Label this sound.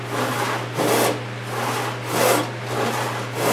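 hand saw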